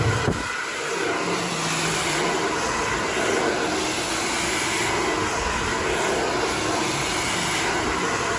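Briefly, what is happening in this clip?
Hand-held hair dryer blowing steadily while hair is pulled through a round brush for a blow-dry. A few brief thumps break in.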